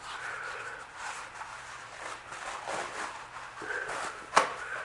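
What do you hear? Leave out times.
A few scattered knocks and clatters of tools and parts being handled on a workbench, four separate hits with the last one the longest, over a faint steady background tone.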